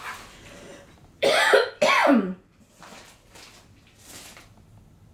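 A person coughing twice in quick succession, two short loud coughs about a second in.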